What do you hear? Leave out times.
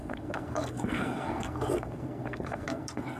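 Close-miked chewing and biting with repeated crunches, as a mouthful of boiled rain frogs and their small bones is eaten, with wet mouth clicks between the bites.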